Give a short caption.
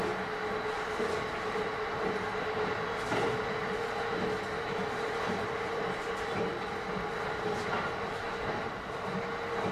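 JR East E531 series electric commuter train running at a steady speed, heard from inside a passenger car: a continuous rumble of wheels on rail with a steady hum, and now and then a wheel click over a rail joint.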